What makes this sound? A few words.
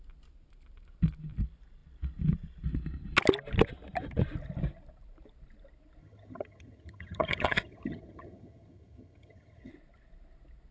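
water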